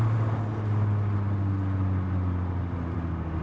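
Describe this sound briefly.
Turbocharged four-cylinder of a 1989 Ford Probe GT, heard from inside the cabin, accelerating hard through the gears.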